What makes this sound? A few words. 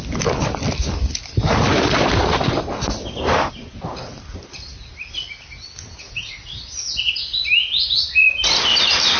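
birdsong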